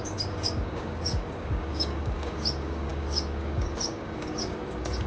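Failing cooling fan in a Lenovo Legion Y545 gaming laptop giving short, high-pitched squeaks at an uneven pace, about two a second, like a mouse, over the steady hum of the running fans. The squeaking is the sign of the failing fan that needs replacing.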